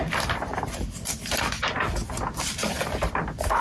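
Glossy magazine pages being turned by hand: faint paper rustling with a few short flicks and slaps of the pages.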